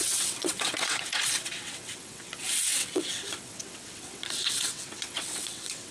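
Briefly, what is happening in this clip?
A sheet of paper being folded and creased by hand: irregular crinkles, rustles and short sharp scrapes as the folds are pressed flat.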